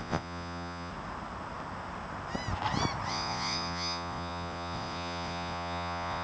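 Juvenile grey butcherbirds calling: a quick run of short, arched call notes, several overlapping, starting about two seconds in, then a fainter string of single notes about three a second that trails off. Three sharp clicks just at the start.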